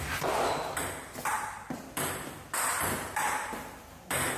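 Table tennis rally: the ball clicking off the bats and the table in turn, about two sharp clicks a second, each with a short echo in the hall.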